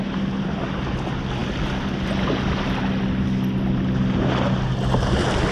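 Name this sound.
waves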